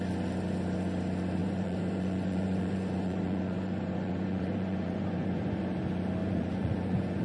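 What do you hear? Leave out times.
Water-well drilling rig's engine running steadily with an even, unchanging hum.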